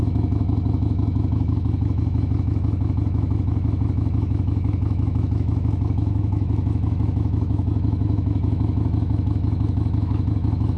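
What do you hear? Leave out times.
1996 Harley-Davidson XLH883 Sportster's air-cooled Evolution V-twin idling with the bike standing still, a steady loping exhaust beat.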